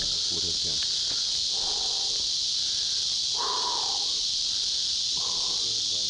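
Loud, steady chorus of insects in the forest: a constant high-pitched buzzing hiss with no breaks.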